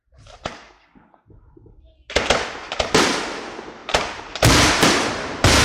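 Aerial fireworks shells launching and bursting. After a quieter start, a rapid series of loud bangs begins about two seconds in, each trailing off in an echoing rumble.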